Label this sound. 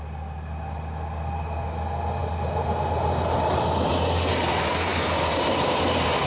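diesel train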